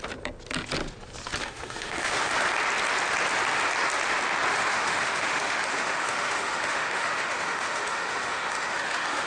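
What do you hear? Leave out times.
Audience applause. A few scattered claps come first.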